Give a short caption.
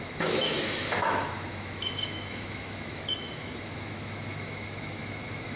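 Haas VF5's 30-tool side-mount automatic tool changer carrying out a CAT 50 tool change.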